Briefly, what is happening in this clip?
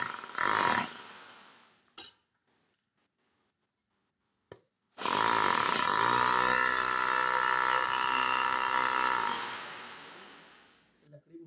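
Freshly repaired electric hammer drill test-run: four or five short trigger bursts.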